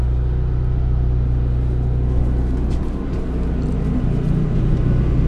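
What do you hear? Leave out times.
Steady hum of a backup generator running under load from an RV rooftop heat pump, together with the heat pump itself running, heard inside the trailer.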